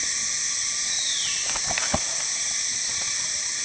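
Steady high-pitched drone of forest insects, with a short falling whistle about one and a half seconds in and a few faint clicks around two seconds.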